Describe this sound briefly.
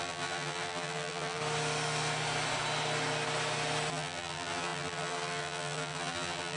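Flowbee vacuum haircutter running steadily, cutting hair on a first pass. A vacuum motor draws air through the hose, with the hum of the clipper head.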